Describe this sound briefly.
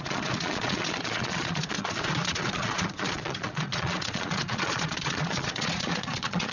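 Hail and heavy rain pelting a car's roof and windscreen, heard from inside the cabin: a loud, dense, unbroken clatter of countless small hits.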